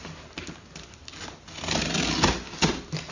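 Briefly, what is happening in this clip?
Scissors cutting the packing tape on a large cardboard box.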